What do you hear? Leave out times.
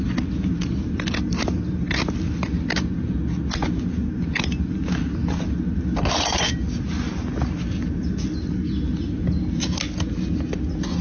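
A farrier's metal hand tools clicking and snipping at the nails of a freshly nailed horseshoe on the hoof: sharp, irregular clicks.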